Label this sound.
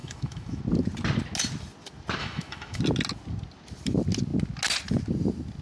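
rifle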